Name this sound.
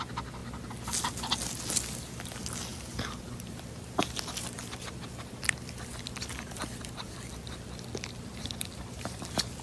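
dog panting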